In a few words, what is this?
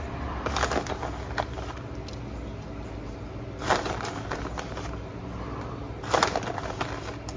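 plastic bag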